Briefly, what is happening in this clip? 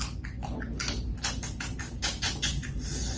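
Close-miked mouth sounds of eating with the fingers: wet lip smacks and chewing clicks throughout.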